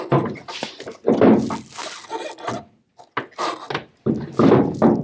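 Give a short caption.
Snowmobile drive shaft with its sprocket wheels being worked into the sled's chassis: irregular thunks and scraping of metal against the tunnel.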